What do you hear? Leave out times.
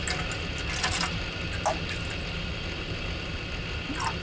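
A thin stream of water poured from a plastic bottle into a plastic cup: a steady trickling splash that starts and stops abruptly, with a few sharp clicks along the way.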